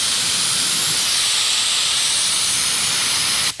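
SATA Jet 100 B RP spray gun blowing compressed air from its air cap with no paint loaded: a steady hiss that cuts off suddenly near the end as the trigger is released.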